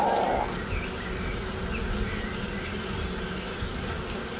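Honey bees buzzing as a steady hum around a frame lifted from an open hive, with a couple of short high bird chirps.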